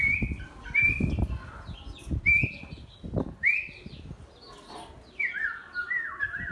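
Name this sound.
parakeet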